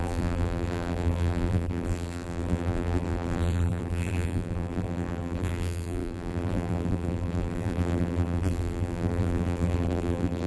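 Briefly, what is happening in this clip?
Double-stack intermodal container cars rolling past at speed, steel wheels on rail making a steady rumble.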